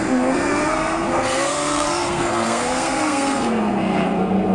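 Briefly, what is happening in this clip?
Drift cars' engines revving up and down over and over as they slide, with tyre squeal.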